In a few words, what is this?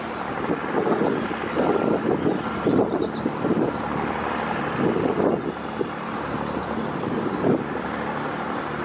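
traffic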